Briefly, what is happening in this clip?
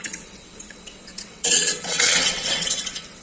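Handfuls of wet, soaked split lentils dropped into a stainless-steel mixer-grinder jar, a few short rattling spills.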